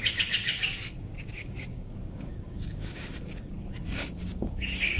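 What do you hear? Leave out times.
Small birds chirping in the trees.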